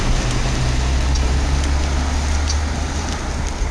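Street noise with a motor vehicle's engine running steadily as a low hum, which fades out near the end.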